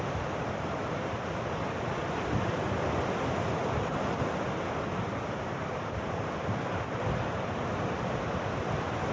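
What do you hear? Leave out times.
Sea surf breaking and washing over rocks: a continuous rushing that swells and eases.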